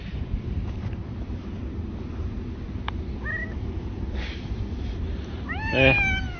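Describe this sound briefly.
Domestic cat meowing.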